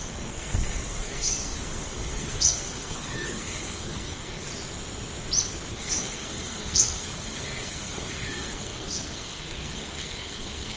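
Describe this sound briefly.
Outdoor ambience of a steady, high insect drone.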